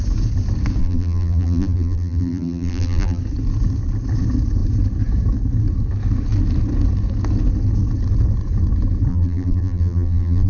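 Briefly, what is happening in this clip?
Steady low rumble of a cyclocross bike riding fast over bumpy, frozen grass and dirt, picked up by a camera mounted on the bike, with wind on the microphone and an occasional knock from a bump.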